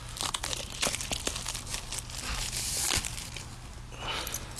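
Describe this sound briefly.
Packaging being opened by hand: plastic wrap crinkling and tearing.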